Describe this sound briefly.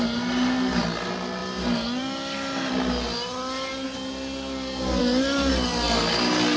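Radio-controlled model helicopter manoeuvring overhead, its motor and rotor whine rising and falling in pitch again and again as it is thrown around the sky.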